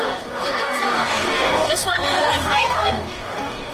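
Background chatter: several people talking at once, their voices overlapping so that no words stand out.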